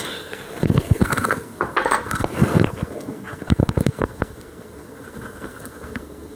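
Clinks and knocks of metal cookware as a stainless steel frying pan is greased with vegetable oil and lifted off a gas stove. There is a quick run of sharp knocks over about four seconds, then quiet.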